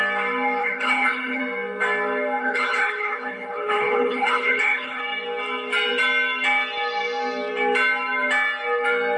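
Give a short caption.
Church bells pealing.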